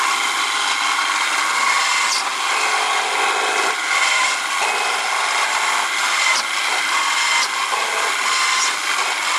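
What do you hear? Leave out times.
A few metallic clicks as a drill bit and collet are handled.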